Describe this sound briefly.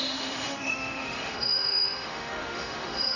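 Diesel engine of heavy construction machinery running steadily.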